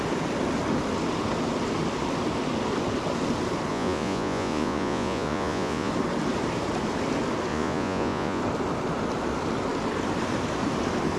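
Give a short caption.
River water rushing steadily, an even wash of moving current.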